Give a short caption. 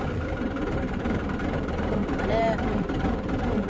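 Tractor engine running steadily under load, driving a straw baler through its PTO shaft.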